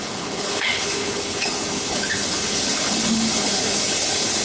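Clicks at an SMW machine-room-less traction elevator's landing and car: one sharp click about a second in, a few lighter clicks after it, and a short low hum about three seconds in, over a steady background hum.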